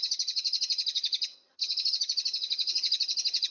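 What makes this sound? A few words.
crested jay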